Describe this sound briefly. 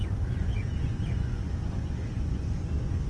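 Indistinct murmured talk of a group of players over a steady low outdoor rumble.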